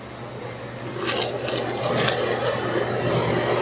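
Crinkling of a plastic zip bag and a plastic measuring cup scooping shredded mozzarella and tipping it onto chicken patties, with scattered sharp crackles building from about half a second in, over a steady low hum of kitchen equipment.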